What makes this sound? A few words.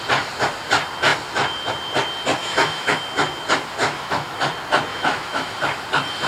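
steam locomotive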